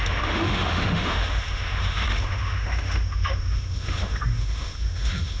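Steady low rumble of a 46-foot Jarvis Newman boat's engine running at sea, with a wash of water and air noise that thins out partway through. A faint high steady whine sits over it.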